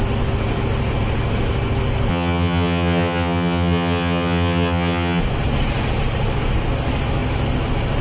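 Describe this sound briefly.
Car driving steadily along a highway, heard from inside the cabin: a steady low engine hum mixed with road and tyre noise.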